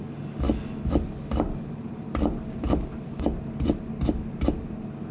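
Kitchen knife slicing carrot into fine julienne strips on a cutting board: evenly paced strokes, about two a second, each ending in a sharp knock of the blade on the board.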